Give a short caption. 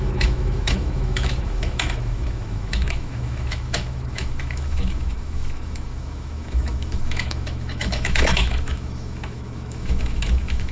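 Typing on a computer keyboard: irregular keystrokes in short runs with pauses between them, over a low steady hum.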